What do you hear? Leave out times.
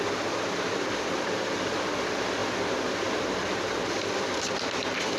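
Steady even hiss of background room noise, like a fan or air conditioner running.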